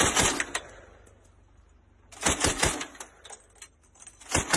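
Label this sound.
machine gun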